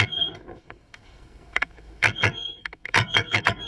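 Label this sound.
paintball marker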